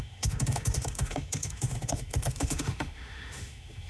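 Typing on a computer keyboard: a quick run of keystrokes starting about half a second in and stopping after about three seconds.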